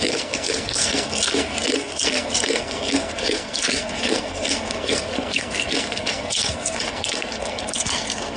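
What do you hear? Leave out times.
Hard clear ice being bitten and chewed.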